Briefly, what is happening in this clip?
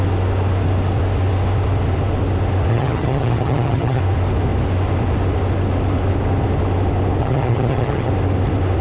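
Motorcycle riding at a steady speed: a constant low engine drone under a dense rushing road and air noise, unchanging throughout.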